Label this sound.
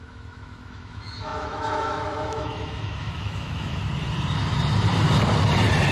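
train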